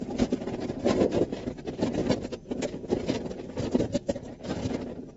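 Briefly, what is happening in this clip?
Plastic housing of a Keurig K40 coffee maker being handled and pried apart by hand: irregular small clicks, scrapes and rattles of plastic parts.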